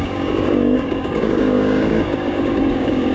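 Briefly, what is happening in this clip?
2019 KTM 300 XCW TPI two-stroke dirt bike engine being ridden on the trail, its pitch climbing and dropping several times with the throttle.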